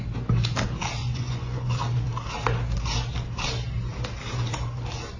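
Close-miked biting and chewing of a crisp biscuit sandwich with a dark filling: a run of short, sharp crunches and crackles, over a steady low hum.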